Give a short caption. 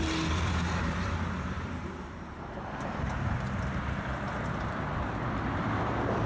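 Roadside traffic.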